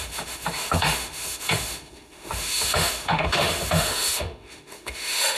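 Paper towel rubbing and scraping around the inside of a skillet, wiping it out between batches of chicken, with several sharp knocks spread through the wiping.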